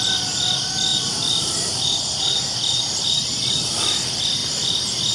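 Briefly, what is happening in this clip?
Night insect chorus of crickets chirping in a fast, even pulse over a steady high drone.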